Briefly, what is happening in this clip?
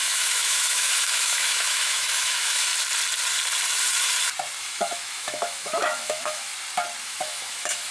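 Ginger, chili and tomato sizzling in hot oil in a metal wok over a wood fire, with a wooden spatula scraping and knocking against the wok.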